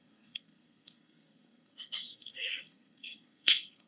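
Scattered small clicks and ticks at a computer desk, a cluster of them between two and three seconds in, and one sharper click near the end.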